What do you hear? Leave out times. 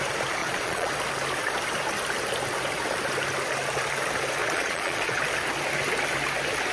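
Shallow rocky stream flowing over stones: a steady, even rush of running water.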